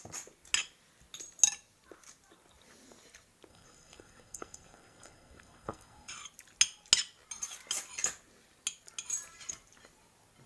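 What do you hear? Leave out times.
Spoon and fork clinking and scraping against a ceramic plate during a meal: irregular sharp clicks, with a few quiet pauses.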